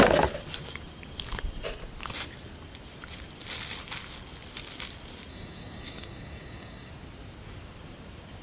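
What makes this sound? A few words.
fox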